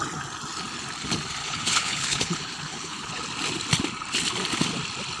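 Sugarcane juice boiling in a large open pan while its froth is skimmed with a cloth strainer: a steady bubbling hiss, with louder sloshing scoops about two and four seconds in.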